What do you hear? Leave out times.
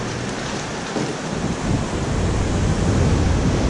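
Steady rush of wind buffeting the microphone over waves and surf.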